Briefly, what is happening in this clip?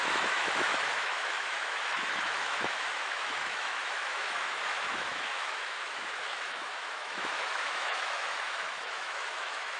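Water rushing and churning through the sea lock's gate sluices as the lock chamber levels: a steady rushing noise with a few faint splashes.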